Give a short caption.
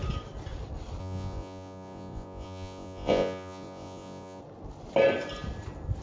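Dry chana dal poured and scraped from a steel bowl into an aluminium pot, with four sharp metallic clinks as the bowl strikes the pot, each ringing briefly.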